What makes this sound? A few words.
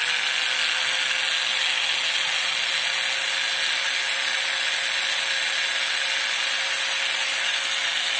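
angle grinder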